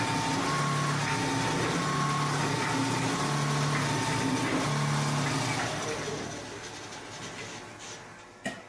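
Richpeace single-head quilting machine running: a steady mechanical hum whose tone shifts back and forth in a regular cycle about every second and a quarter. It dies away over the last three seconds, with a couple of sharp clicks near the end.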